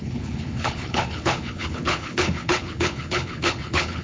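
Chef's knife chopping garlic on a cutting board: quick, even knocks of the blade against the board, about four a second, starting about a second in.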